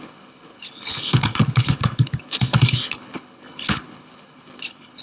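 Computer keyboard keys typed in quick bursts, then one single sharper keystroke about three and a half seconds in.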